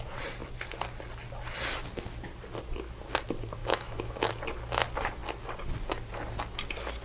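Close-miked chewing of a large mouthful of a bánh hỏi rice-vermicelli wrap, a steady run of wet crunching clicks, loudest about six seconds in.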